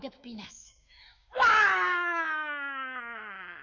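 A woman's voice: a few short spoken syllables, then after a brief pause one long, loud wail that slides steadily down in pitch for about two and a half seconds.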